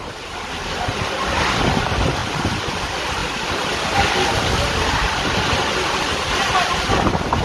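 Heavy downpour in strong gusting wind, the gusts buffeting the microphone with a low rumble and swelling in waves.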